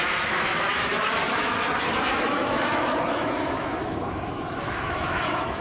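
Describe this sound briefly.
JetsMunt M210 model jet turbine powering a 1/5-scale RC Dassault Rafale in flight, making a pass.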